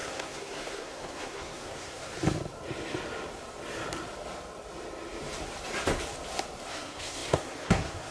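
Footsteps and knocks from a handheld camera being carried through a quiet house, with a few sharper knocks in the second half, over a faint steady hum.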